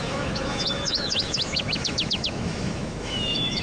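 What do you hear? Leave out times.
A fly buzzing faintly.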